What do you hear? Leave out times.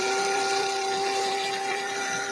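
Router in a router table switched on.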